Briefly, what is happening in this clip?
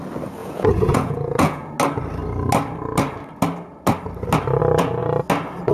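Male lion growling in deep, rough rumbles close to the cage bars.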